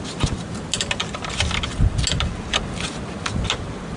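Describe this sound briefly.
Irregular metallic clicks and clinks from a ratchet wrench working loose the positive cable's nut on a battery terminal.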